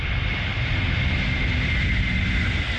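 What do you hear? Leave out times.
Airbus A330 twin-engine jetliner on its takeoff roll at takeoff thrust.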